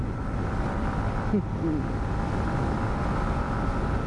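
Wind rushing over the microphone with the steady drone of a Yamaha MT-15's 155 cc single-cylinder engine, cruising in sixth gear at about 80–85 km/h.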